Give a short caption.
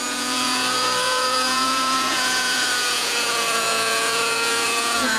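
Nitro glow engine and spinning rotor of a 700-size MSH Protos Nitro radio-controlled helicopter, its pitch rising and falling as the engine revs change.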